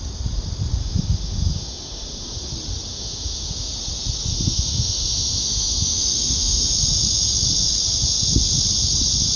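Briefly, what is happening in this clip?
A chorus of cicadas giving a continuous high, shrill buzz.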